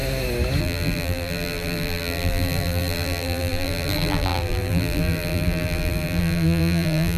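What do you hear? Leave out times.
A small two-stroke chainsaw engine running, revving up high and settling back to a lower speed with brief dips in pitch.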